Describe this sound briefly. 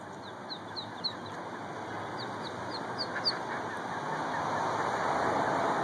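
Mallard ducklings peeping.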